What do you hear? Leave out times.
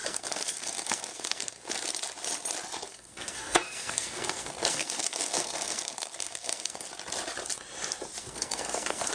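Clear plastic zip-top bag crinkling while the small brass fittings and screws inside it clink and rattle against each other.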